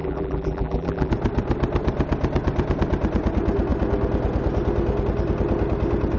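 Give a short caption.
Deutz F1M414 tractor's single-cylinder diesel engine running under way, each firing stroke heard as a separate thump.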